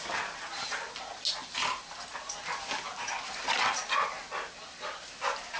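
Two Brittany dogs play-wrestling, their scuffling and short dog noises coming in irregular bursts.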